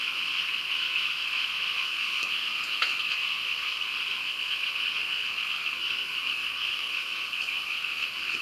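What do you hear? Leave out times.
A dense, steady chorus of many frogs calling.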